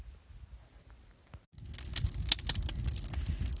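A wood fire crackling and popping in the open firebox of an outdoor wood furnace, burning pallet wood and pine logs, with a low rumble of flame under the snaps. It starts sharply about halfway in, after a faint low hush.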